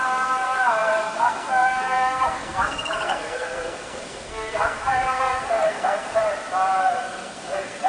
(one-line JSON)
{"title": "Huancayo. Misa en la distancia.", "date": "2011-08-23 20:32:00", "description": "Soundscape bye acm", "latitude": "-12.02", "longitude": "-75.18", "altitude": "3409", "timezone": "America/Lima"}